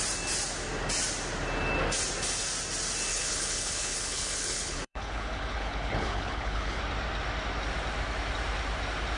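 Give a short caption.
Heavy diesel trucks idling with a steady low hum.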